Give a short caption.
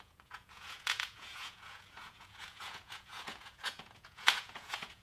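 Craft knife with a dull blade cutting through foam board: repeated short, scratchy strokes of the blade dragging and tearing through the foam, with brief pauses between and a few sharp clicks.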